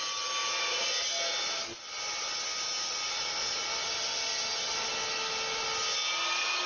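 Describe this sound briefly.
Evolution EVOSAW380 15-inch dry-cut metal chop saw, with its 1800-watt geared motor and steel-cutting blade, spinning up and cutting through 2-inch-square, quarter-inch-wall steel tubing in one long, steady cut.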